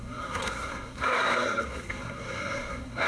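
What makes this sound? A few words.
breathing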